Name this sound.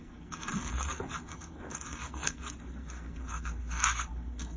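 chopsticks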